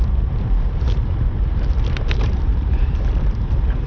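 Steady low wind rumble buffeting the microphone while riding along the road, with a few short clicks about one and two seconds in.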